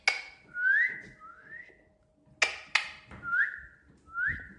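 A person whistling to call a puppy: two pairs of short rising whistles, with a few sharp clicks, one pair at the start and one in the middle.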